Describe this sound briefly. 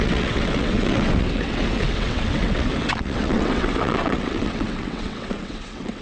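Mountain bike's Maxxis Forekaster knobby tyres rolling over a thick layer of dry fallen leaves on a forest trail.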